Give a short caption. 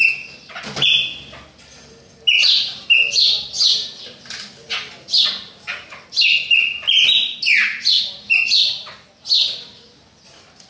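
Chopi blackbird (Gnorimopsar chopi) singing.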